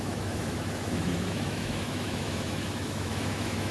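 Steady low hum with an even hiss from the shop's refrigerated display counter and air conditioning: indoor room tone.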